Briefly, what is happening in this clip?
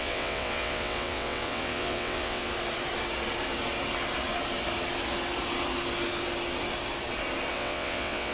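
Lydsto W2 robot vacuum running as it cleans a tile floor: a steady whir with a constant hum.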